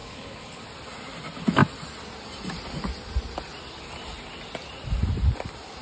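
Honeybees buzzing around an open top bar hive, with a few short knocks of wooden top bars being pushed into place, the loudest about two seconds in, and some low bumps near the end.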